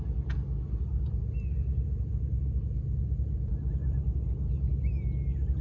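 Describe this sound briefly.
A steady low rumble, with a few faint bird chirps over it.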